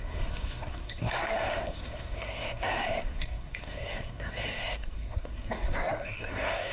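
A woman taking several sharp breaths in and out through her mouth, a second or so apart, reacting to the chilli heat of a very spicy pani puri.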